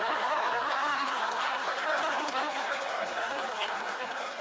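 Studio audience laughing and applauding together in response to a stand-up punchline, a loud, steady wash of clapping and laughter that eases slightly toward the end.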